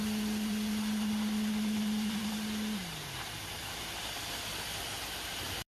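A machine motor at a concrete pour, running with a steady hum. About two and a half seconds in it slides down in pitch and gets quieter as it slows, then runs on at the lower speed until the sound cuts off suddenly near the end.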